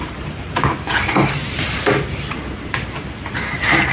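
Sheets of a patterned paper pad being turned and handled: a few faint, short paper taps and rustles at irregular intervals, with a slightly longer rustle near the end.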